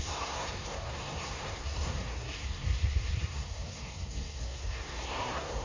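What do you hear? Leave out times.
Garden hose spraying water onto a concrete patio to wash off dirt, a steady hiss with a few knocks.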